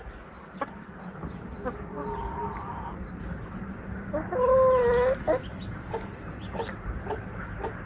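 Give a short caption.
Farmyard poultry calling.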